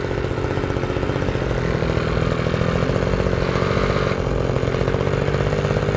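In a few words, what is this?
pole saw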